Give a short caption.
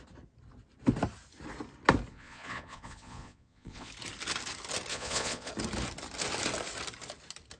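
Cardboard shoebox being handled and opened.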